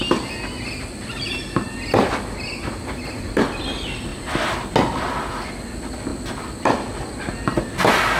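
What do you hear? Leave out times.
Tennis rally.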